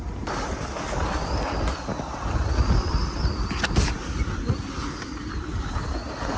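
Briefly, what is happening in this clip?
Wind buffeting the microphone over water rushing and breaking along the lee side of a small sailboat, a Contessa 26, heeled hard while sailing close to the wind.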